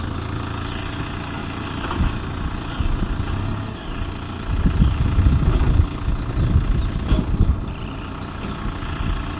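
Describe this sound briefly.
Tractor engine running steadily, driving a Metal Fach front-loading bale wrapper as it wraps a round bale. Wind buffets the microphone in irregular gusts of low rumble.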